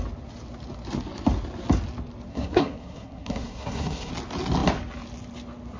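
Plastic cling film crinkling and stretching as it is pulled over and wrapped around a sheet tray, with several sharp knocks of the tray against the counter. A steady low hum runs underneath.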